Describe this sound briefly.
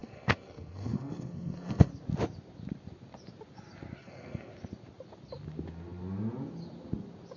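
Farm animals calling in several drawn-out, wavering calls, mixed with a few sharp clicks.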